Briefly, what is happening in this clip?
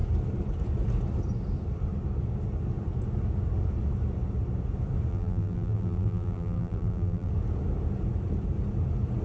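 Steady low rumble of a vehicle driving at road speed, heard from inside the cabin: tyre and engine noise with no change in pace.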